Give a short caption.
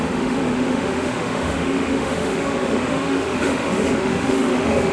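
Double-chin fat-reduction treatment machine running with a steady mechanical hum while its applicator works under the chin.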